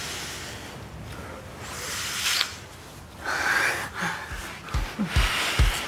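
Close, heavy breathing and gasps of two people kissing. About four and a half seconds in, a deep drum beat begins, about two beats a second.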